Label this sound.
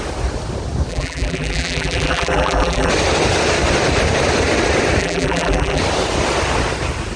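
surf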